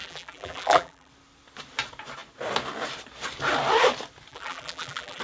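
The zipper of a Cordura nylon pouch being pulled open in several separate pulls, a short one first and longer ones after, with the rustle of the fabric being handled.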